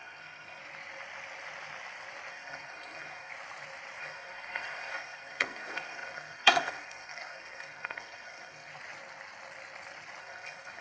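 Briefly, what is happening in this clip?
Bitter gourd curry gravy simmering in a pan with a steady sizzling, bubbling hiss while a spoon stirs it. A few clicks of the spoon against the pan.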